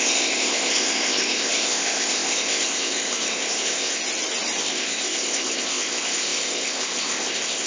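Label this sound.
hiss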